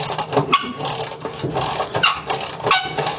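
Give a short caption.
Socket ratchet wrench clicking rapidly as it drives hex-head concrete screws through a timber sleeper into a concrete slab.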